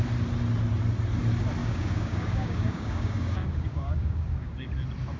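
Outdoor waterfront ambience: a steady low engine-like rumble with a hiss of wind and surf. The hiss thins suddenly about two-thirds of the way through.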